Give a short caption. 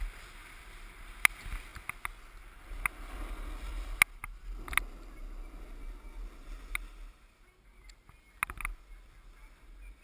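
A snowboard sliding down a groomed run: the base and edges hiss and scrape over hard-packed snow in surges as the rider turns. Wind rumbles on the helmet-mounted microphone, and sharp clicks and knocks come from bumps in the snow.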